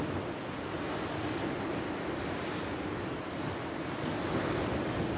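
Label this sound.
ocean waves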